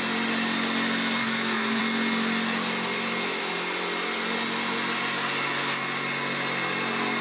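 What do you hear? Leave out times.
Vintage 1979 Hoover U4082 upright vacuum cleaner running steadily on carpet, with a constant motor hum.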